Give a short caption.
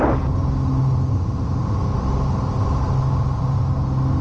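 Piper Saratoga's six-cylinder piston engine and propeller at full takeoff power, heard from inside the cockpit. It holds a steady drone with an even low hum through the takeoff roll, lift-off and initial climb.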